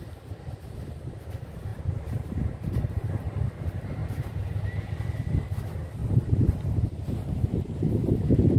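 Low, uneven wind rumble on a handheld phone microphone, with a few thumps from walking and handling, growing louder toward the end.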